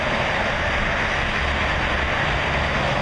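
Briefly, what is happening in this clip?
Steady highway traffic noise: a constant wash of tyre and engine sound from many vehicles, with no single car standing out.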